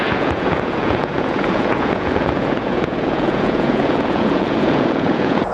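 Rolling rumble of a live-fire barrage of explosions on a hillside target area, with scattered sharp cracks in the first half. It drops to a quieter rumble about five and a half seconds in.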